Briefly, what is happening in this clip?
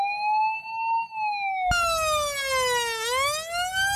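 Ambulance siren wailing.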